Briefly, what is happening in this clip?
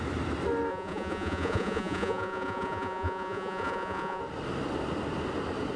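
Amtrak Silver Meteor passenger train sounding its locomotive horn in a string of long and short blasts at a grade crossing.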